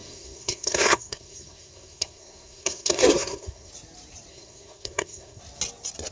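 A metal spoon stirring potato salad with mayonnaise in a metal pot: irregular wet scrapes and squelches, two longer ones about a second and three seconds in, and scattered light clicks of the spoon against the pot.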